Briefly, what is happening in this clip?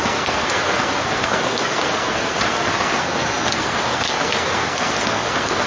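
Heavy rain falling steadily: an even hiss with scattered sharp ticks of single drops striking a surface.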